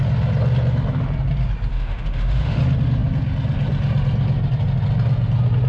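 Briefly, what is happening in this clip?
Rock buggy's engine working under load at crawling speed, its revs rising and falling repeatedly as it climbs a rock ledge.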